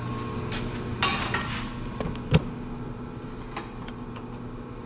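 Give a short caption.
Workshop sounds.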